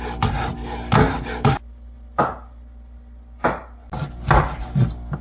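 Kitchen knife chopping vegetables on a cutting board: about eight separate, unevenly spaced knocks, with a lull of over a second between about one and a half and three and a half seconds in.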